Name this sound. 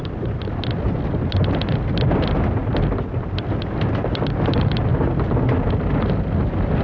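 car engine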